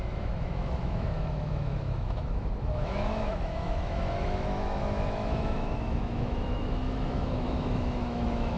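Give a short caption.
Yamaha YZF-R3 parallel-twin engine under way, heard from on the bike through heavy wind rush on the microphone.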